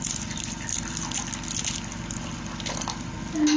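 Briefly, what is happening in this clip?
Tea poured from a teapot into glass tea cups: a thin stream trickling and splashing into the glass, with small clinks of glassware on a metal tray.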